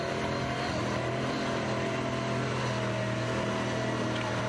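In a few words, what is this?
car engine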